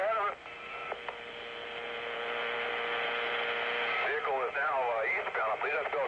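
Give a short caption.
Recorded police two-way radio traffic.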